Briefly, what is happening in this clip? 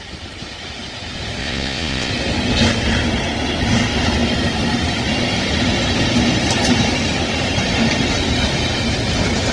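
Class 73 locomotive and Network Rail test-train coaches passing close by: a steady rumble of wheels on rail with a low hum underneath.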